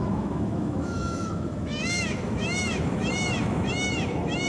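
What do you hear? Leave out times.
An animal calling: one short call.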